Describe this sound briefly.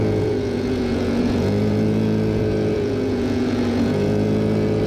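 Linhai 300cc 2x4 ATV's single-cylinder engine running under way, its pitch rising and falling again and again as the throttle is opened and eased.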